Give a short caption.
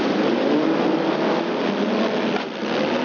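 Many demolition derby cars running and revving at once in the arena, their engine notes rising and falling over one another without a break.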